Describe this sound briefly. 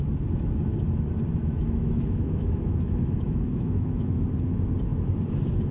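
Steady low rumble of a car driving on a snow-covered road, heard from inside the cabin: engine and tyre noise with the blizzard's wind against the car, and a faint regular ticking throughout.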